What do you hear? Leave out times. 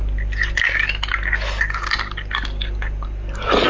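Close-up mouth sounds of beef bone marrow being sucked out of a cut bone shaft and chewed.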